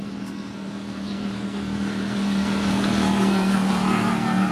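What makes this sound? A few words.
engine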